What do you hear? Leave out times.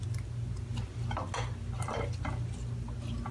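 Raw potato pieces clicking against each other and the plate as hands sort through them.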